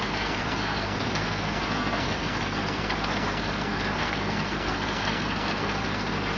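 Foley Belsaw circular sawmill running steadily, its power unit and spinning blade making a constant hum while the blade turns free, before it meets the log.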